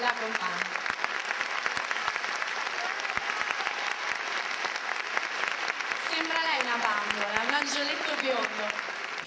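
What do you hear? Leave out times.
A large theatre audience applauding steadily, with voices heard over the clapping.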